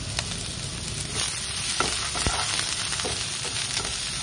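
Chopped vegetables sizzling in olive oil in a nonstick frying pan while a spatula stirs them, knocking against the pan a few times. The sizzle gets louder a little over a second in.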